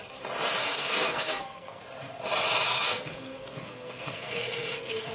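A person blowing their nose, two long blows about two seconds apart.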